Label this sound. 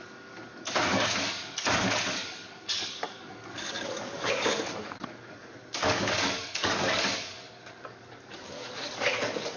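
taping machine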